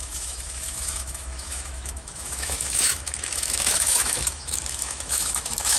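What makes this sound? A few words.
aluminium foil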